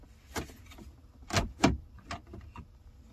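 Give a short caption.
Plastic clicks and knocks from a roller blind trim piece being pushed and worked into a car's center console cup holder opening: several separate sharp clicks.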